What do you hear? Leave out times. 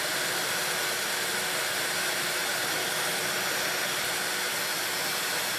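Vax Air Cordless Lift cordless vacuum running on boost: a steady rush of suction air through the hose into a turbo brush attachment, with a faint steady whine. Its suction is too weak to drive the turbo brush properly.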